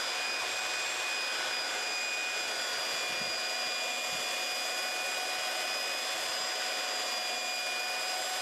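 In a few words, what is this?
belt sander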